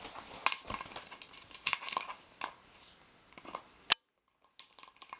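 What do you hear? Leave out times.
An empty plastic water bottle is being pecked, bitten and shoved about by a blue-fronted Amazon parrot, giving clicks of beak on plastic and crinkling of the bottle.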